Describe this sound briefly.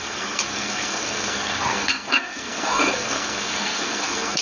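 Chopped tomatoes and spiced liver sizzling as they fry in oil in an aluminium pressure cooker, being stirred with a steel spoon. The spoon clicks sharply against the pot several times.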